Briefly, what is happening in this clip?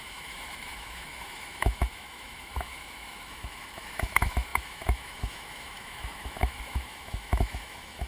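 Whitewater rapids rushing past a kayak, with frequent irregular sharp splashes and knocks as water and paddle strike the boat.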